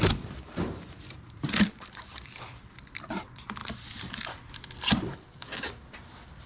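Cardboard box being opened and its contents rummaged through: rustling and crinkling of wrapping with a few sharp knocks and bumps, the loudest in the first two seconds and again about five seconds in.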